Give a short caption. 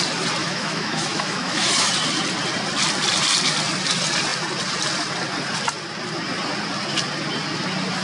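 Steady outdoor background hiss.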